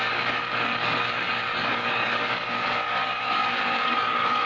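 Home-built e-bike drive, a car alternator converted into a motor, spinning the bike's rear wheel at about 320 rpm through a toothed belt reduction and chain, with no load on the wheel. It makes a steady mechanical whirr with a high whine that grows a little stronger about three seconds in.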